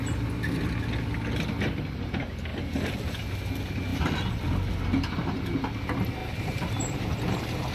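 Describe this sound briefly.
Heavy diesel machinery running steadily: a Kobelco crawler excavator breaking and scraping through a stone-and-rubble wall, with repeated clattering knocks of rock under the bucket and a backhoe loader's engine.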